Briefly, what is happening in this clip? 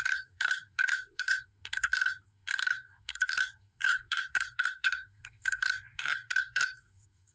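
Wooden frog guiro, a croaking-frog percussion instrument, played with its wooden stick drawn across the ridged back.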